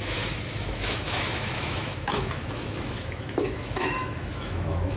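A few scattered light knocks and clinks of household things being handled, like kitchenware, with one sharper knock a little over two seconds in.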